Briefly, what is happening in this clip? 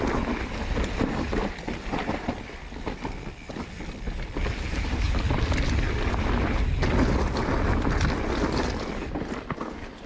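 Wind buffeting the mountain bike's camera microphone as it rides, with the tyres running over a wet, rough dirt trail and the bike knocking and rattling over bumps.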